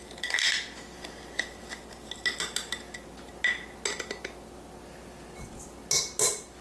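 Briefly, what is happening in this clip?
Kitchen utensils clinking and scraping against a bowl as brown sugar is measured, packed and added, in short irregular knocks, some ringing briefly.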